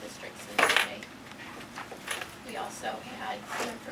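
A brief, sharp clink and clatter of a small hard object about a second in, the loudest sound here, with faint talk around it.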